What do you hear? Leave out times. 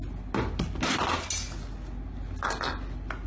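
A painted clay piggy bank being hacked open with a long knife: a series of sharp cracks and breaking smashes as the shell gives way.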